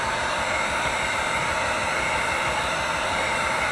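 Electric heat gun running, blowing hot air in a steady, unbroken rush.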